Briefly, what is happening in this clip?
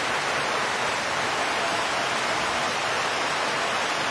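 Muddy floodwater rushing down a street as a torrent, a steady wash of water noise with rain falling.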